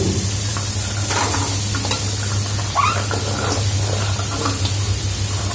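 Onions, green chillies and prawns sizzling in oil in a steel wok, over a steady low hum, with a few brief rising squeaks about one and a half and two and a half seconds in.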